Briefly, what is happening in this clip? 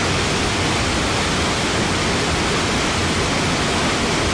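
A swollen waterfall, a heavy flow of muddy water crashing down over boulders: loud, steady rushing.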